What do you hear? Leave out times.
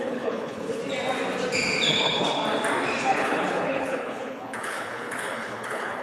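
Table tennis balls striking bats and tables in several games at once in a large hall: a steady, irregular stream of short, high pings.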